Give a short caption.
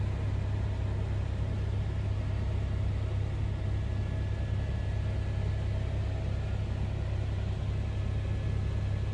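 Airbus H125 (AS350 B3e) helicopter in cruise flight, heard from inside the cockpit: a loud, steady drone of rotors and turboshaft engine with a deep low rumble and a constant whine on top.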